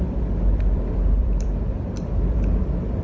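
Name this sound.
background noise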